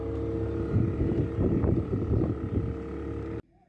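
Boat engine running steadily with wind noise on the microphone, cutting off abruptly about three and a half seconds in.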